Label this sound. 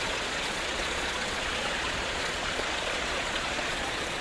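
stream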